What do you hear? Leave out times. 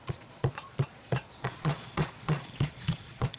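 A knife chopping raw chicken breast on a wooden chopping board.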